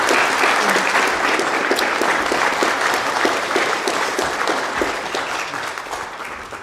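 Congregation applauding with dense clapping that slowly fades and cuts off suddenly near the end.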